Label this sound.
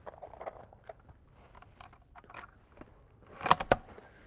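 rifle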